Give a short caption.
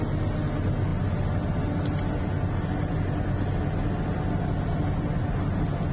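Motor vehicle driving, heard from inside the cabin: a steady engine drone with road and tyre noise.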